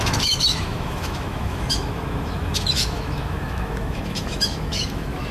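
Birds chirping, short high calls coming several times, over a steady low outdoor background rumble.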